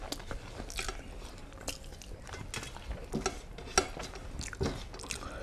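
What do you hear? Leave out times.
A person chewing and biting food close to the microphone: steady chewing with many small, irregular mouth clicks.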